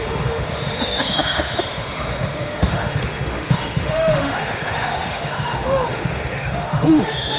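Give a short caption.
Echoing gym sound of a volleyball match: sneakers squeaking on the hardwood court, balls thudding and bouncing, and players and spectators calling out indistinctly.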